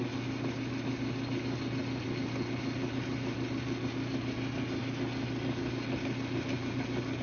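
Metal lathe running with no cut being taken, its chuck spinning: a steady, even hum from the motor and drive.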